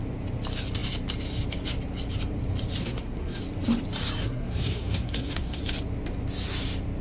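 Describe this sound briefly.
Paper cards and a paper tag rustling and sliding against a small paper envelope as they are handled and tucked into its pockets, in short scattered rustles with a few longer slides.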